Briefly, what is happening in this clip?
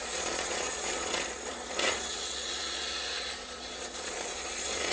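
A hand turning tool cutting a spinning canary wood handle blank on a wood lathe, reducing the tenon end to fit a copper ferrule.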